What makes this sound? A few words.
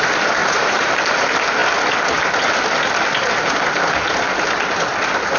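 applause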